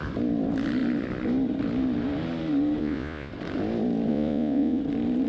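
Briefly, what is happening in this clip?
Off-road trail motorcycle engine being ridden hard, revving up and down over and over, with brief throttle cuts now and then.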